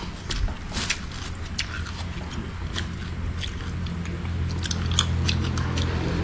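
Close-up biting and chewing of grilled chicken, with scattered small crunchy clicks. A low steady hum grows louder over the second half.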